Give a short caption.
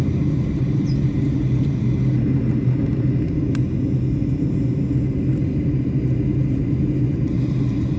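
Jet airliner noise heard from inside the cabin: a loud, steady rumble of the engines and airflow.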